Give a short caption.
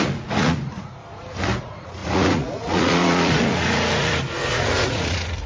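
Monster truck engine revving hard, its note climbing and falling.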